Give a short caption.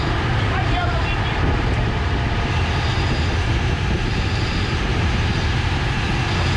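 A fishing boat's engine droning steadily while under way, over the rush of the wake and wind.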